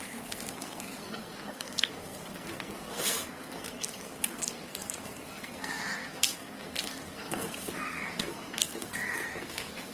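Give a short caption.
A hand mixing and gathering rice with mashed fish on a steel plate: soft scraping with many scattered sharp clicks of fingers against the metal.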